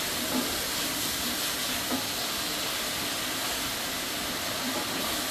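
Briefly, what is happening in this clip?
Wooden spatula stirring rice and water in a large aluminium pot, knocking sharply against the metal side now and then, over a steady hiss.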